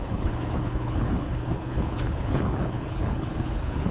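Ducati Monster 696's air-cooled L-twin engine running steadily at low city speed, with wind rushing over the camera microphone.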